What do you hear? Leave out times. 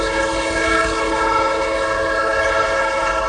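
Diesel freight locomotive air horn.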